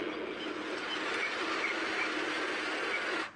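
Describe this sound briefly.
Radio-controlled model M26 Pershing tank driving: its drive motors and gearboxes whirring with the tracks clattering, growing louder as it comes closer.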